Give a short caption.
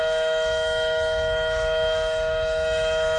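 Single-phase Federal Signal SD-10 warning siren winding up.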